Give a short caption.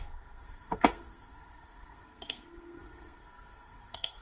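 Computer mouse clicking.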